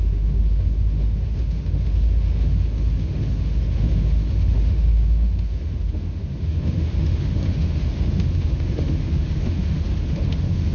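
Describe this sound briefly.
Car driving on a rain-wet road, heard inside the cabin.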